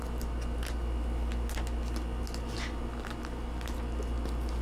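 Thin plastic shrink-wrap crinkling and crackling in scattered sharp snaps as it is peeled off a phone box, with a steady low hum underneath.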